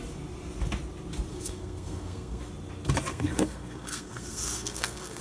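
A few faint knocks and taps of a square plastic food-storage container being picked up and tipped over, with one sharp click near the end.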